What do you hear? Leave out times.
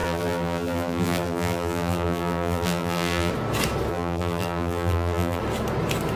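Large kitchen knife cutting sturgeon along the backbone on a plastic cutting board: a scattered run of short clicks and brief scrapes as the blade works through flesh and cartilage and taps the board.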